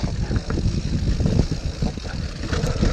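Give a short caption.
Mountain bike being ridden over rough trail: steady wind on the microphone.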